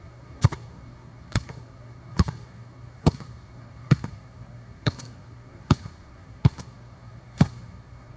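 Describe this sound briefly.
A basketball dribbled slowly and steadily on a hard floor.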